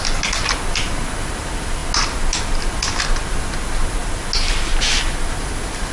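Computer keyboard being typed on slowly: a dozen or so separate keystrokes at uneven intervals.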